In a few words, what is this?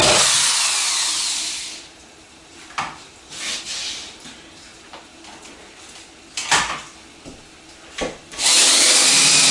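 power drill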